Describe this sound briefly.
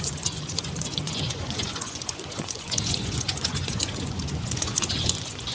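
Sea water splashing and trickling around a small wooden boat and off a longline being hauled in by hand, with many small clicks and knocks of line and hooks against the boat. A low steady hum comes and goes in the first two-thirds.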